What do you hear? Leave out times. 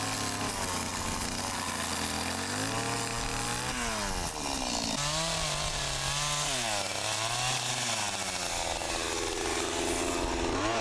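Stihl two-stroke chainsaw carving into a wooden block, the engine running at high revs under load. Its pitch drops sharply and climbs back several times as the throttle is eased off and opened again between cuts.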